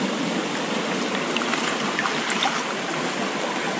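Shallow mountain creek water running steadily over rocks and gravel, with a few small water plinks around the middle.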